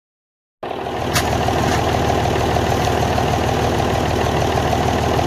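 Silence for about a second, then a tractor engine idling steadily, with a sharp click soon after it comes in.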